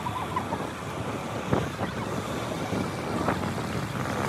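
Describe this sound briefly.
Car driving slowly along a town street: steady road and engine noise.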